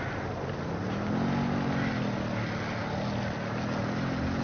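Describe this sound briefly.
Moped's small two-stroke engine running as it is ridden, its pitch rising, dipping.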